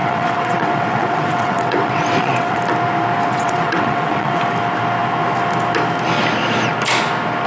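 A blind hole being hand-tapped with a sharp bottoming tap guided in the mill spindle: small metallic clicks about once a second as the tap wrench is turned, with a sharper click near the end, over a steady hum.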